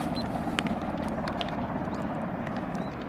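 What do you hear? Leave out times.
Steady outdoor background noise.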